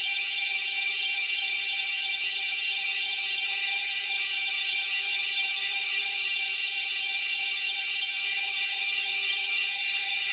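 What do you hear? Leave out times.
Bench grinder running with a steel ball-peen hammer head held against its abrasive wheel: a steady, high grinding hiss over a steady motor hum.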